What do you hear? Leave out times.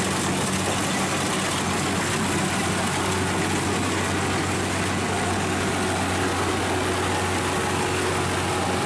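Rice combine harvester's engine running steadily under load as it cuts and threshes standing rice: a constant low hum under dense mechanical noise.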